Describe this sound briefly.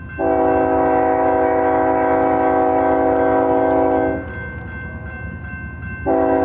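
Lead GE ES44AC locomotive of a BNSF freight train sounding its air horn in the grade-crossing pattern: two long blasts, one short.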